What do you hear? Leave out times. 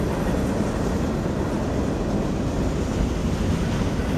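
Freight cars of a CSX manifest train rolling past close by at speed: a steady rumble of steel wheels on rail with a running clickety-clack over the rail joints.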